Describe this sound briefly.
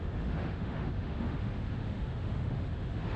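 Wind buffeting a GoPro's microphone while skiing at about 30 mph, a steady loud rumble, with the scrape and hiss of skis on groomed snow coming and going over it.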